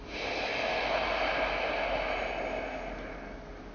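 A single long, slow breath from the seated meditator, about three seconds long, swelling and then fading away.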